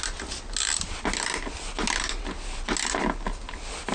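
Socket ratchet wrench clicking in short bursts as its handle is swung back and forth, undoing a bolt to take off the scooter's airbox.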